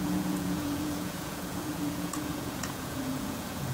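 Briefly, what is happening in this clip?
Computer mouse clicking, five faint clicks.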